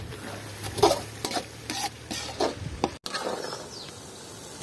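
A spoon or ladle stirring and scraping curry masala as it sizzles in a pan, in short irregular strokes. It breaks off abruptly a little past three seconds in, then a steadier, quieter sizzle goes on.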